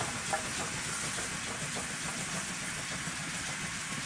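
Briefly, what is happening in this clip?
Steam locomotive passing with a passenger train.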